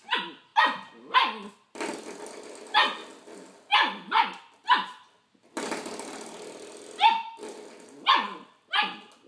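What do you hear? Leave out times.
A young puppy barking over and over, about fifteen short, sharp, high barks in quick bunches, at a spring doorstop.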